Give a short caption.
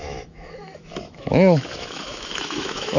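A person's voice: soft muttering.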